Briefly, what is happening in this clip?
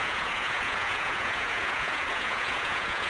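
Crowd applauding steadily.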